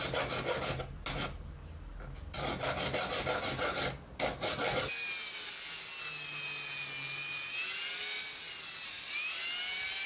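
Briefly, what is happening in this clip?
Hand file scraping in quick back-and-forth strokes over a groove cutter's cast metal housing.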